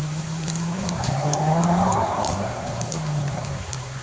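Wood fire burning inside a ring of green-wood stakes, with a fatwood core catching, giving off a few sharp, isolated crackling pops, the loudest near the end. Under it runs a low steady hum that swells slightly midway.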